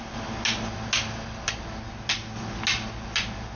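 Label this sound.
sticks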